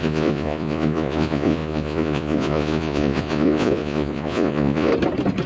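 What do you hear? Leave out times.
Rain pattering on a car's roof and windows, heard from inside the cabin: a dense, uneven patter of drops.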